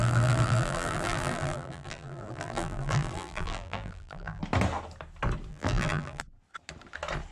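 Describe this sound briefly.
Electric Eel Model C drain-cleaning machine's electric motor running steadily.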